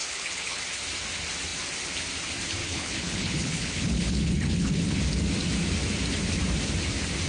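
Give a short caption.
Heavy rain falling steadily with rolling thunder.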